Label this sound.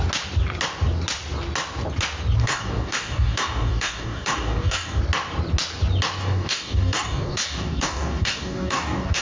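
sledgehammer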